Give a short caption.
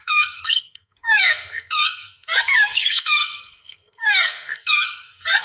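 Budgerigars calling.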